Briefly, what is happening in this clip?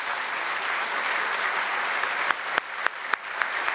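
An audience applauding: steady clapping that starts at once.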